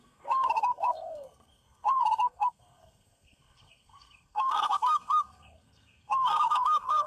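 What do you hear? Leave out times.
Zebra dove (perkutut) cooing loudly in repeated phrases of short, falling notes.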